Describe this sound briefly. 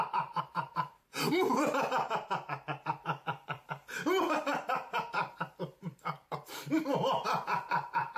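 A man laughing hard, in about five long bouts of rapid pulsed 'ha-ha-ha' with short breaths in between.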